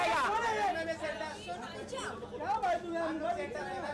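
Overlapping chatter of several voices talking and calling out at once, none of it clear speech.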